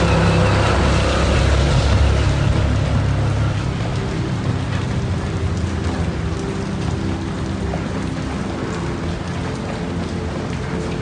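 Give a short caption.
Steady rain falling, a continuous hiss of drops.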